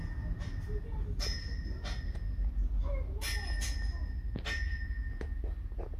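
Short bell-like dings, about seven of them at irregular intervals of roughly a second, each a small click followed by a clear tone that rings briefly and fades, over a steady low hum.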